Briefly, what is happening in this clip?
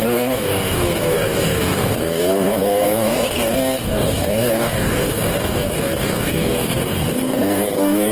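A 250-class motocross bike's engine heard from on the bike while racing, revving up and falling back again and again as the rider opens and closes the throttle and shifts through jumps and turns.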